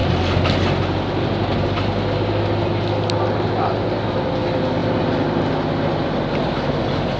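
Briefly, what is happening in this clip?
Engine drone and road noise inside a moving road vehicle, steady throughout.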